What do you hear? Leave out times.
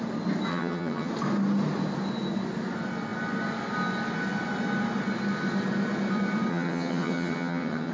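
Driverless electric forklifts (AGVs) driving and manoeuvring.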